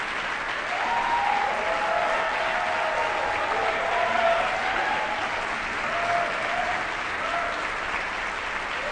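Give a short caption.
Concert-hall audience applauding steadily after a performance.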